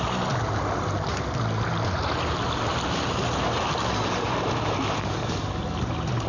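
Steady rushing sea-water noise, with a low hum underneath.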